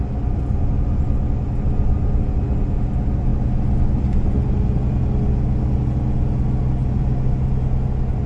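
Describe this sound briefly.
Interior sound of a MAN Lion's City A20 NL low-floor city bus under way: the engine running steadily over a continuous low road rumble.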